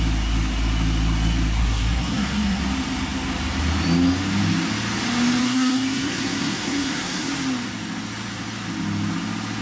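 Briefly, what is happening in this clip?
Supercharged Pontiac G8 GT's 6.0-litre V8, fitted with a ProCharger D1X, running on a chassis dyno.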